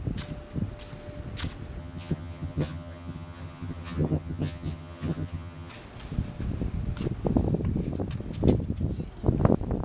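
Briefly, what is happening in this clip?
A child's small bicycle rolling over tiled paving, with a continuous uneven rumble of wind on the microphone and many scattered clicks and knocks. A faint steady whine comes and goes.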